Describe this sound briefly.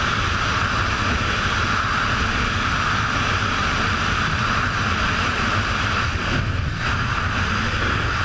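Freefall wind rushing over a skydiver's helmet camera: a loud, steady buffeting rush whose hiss comes and goes abruptly as the body turns in the airflow.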